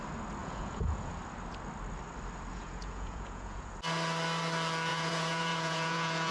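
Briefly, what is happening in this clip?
Crickets chirping steadily outdoors, with a single knock.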